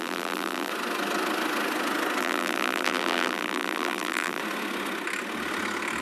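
Steady tractor-engine running noise for a toy tractor pulling trolleys, with a deeper rumble coming in about five seconds in.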